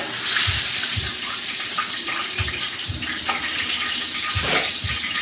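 Hot oil sizzling steadily in a frying pan as pieces of fried catfish are lifted out, with a few soft low thumps.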